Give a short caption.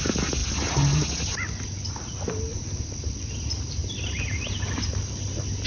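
Summer outdoor ambience with insects calling.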